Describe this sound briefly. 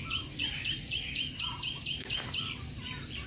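Insects trilling steadily at a high pitch, joined now and then by a faster pulsing chirp.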